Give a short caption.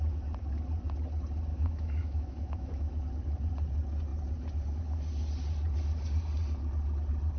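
Steady low rumble of the boat's engine running, growing gradually louder.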